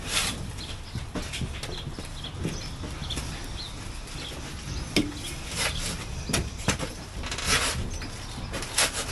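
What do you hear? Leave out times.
Bricklaying work at a concrete-block wall: irregular taps, knocks and scrapes of hand tools and a spirit level against the blocks, some sharp and loud.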